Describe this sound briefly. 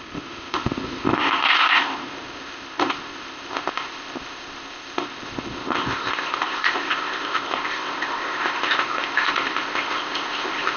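Toy BB rifle being fired.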